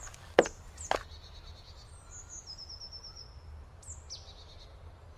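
Three sharp knocks about half a second apart in the first second or so, then songbirds in woodland: a quick run of repeated high notes and short downward-sweeping calls over a steady low rumble.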